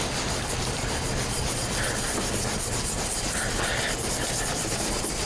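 Steel wool scrubbing a wet, rusty steel pipe as rust loosened by a vinegar soak is rubbed off. It is a faint, continuous rasping rub made of many quick strokes.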